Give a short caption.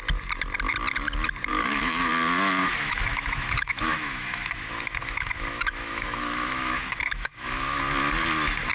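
Honda CRF250R motocross bike's single-cylinder four-stroke engine repeatedly revving up and falling back as the throttle is worked around the track, under heavy rushing wind noise.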